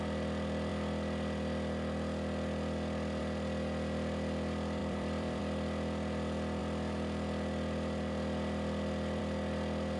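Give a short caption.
Erayak 4500P inverter generator running steadily under load.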